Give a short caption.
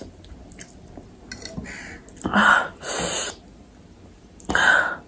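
Close-miked mouth sounds of eating spicy ramen noodles: slurping and chewing in several short noisy bursts, mixed with sharp breaths.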